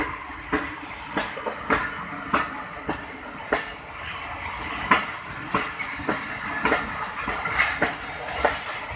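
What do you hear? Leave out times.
Passenger coaches of the Karakoram Express rolling past on the next track, their wheels clattering in an even rhythm over the rail joints.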